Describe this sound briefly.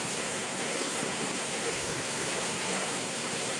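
Waterfall on a mountain creek, a steady rush of falling water.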